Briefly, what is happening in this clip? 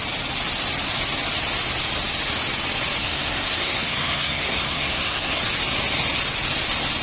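Vertical band sawmill running steadily as it rips a teak log lengthwise: a continuous machine noise with a constant high whine.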